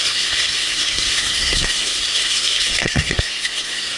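Shallow mountain stream rushing over stones: a steady hiss of flowing water. A quick cluster of sharp clicks comes about three seconds in.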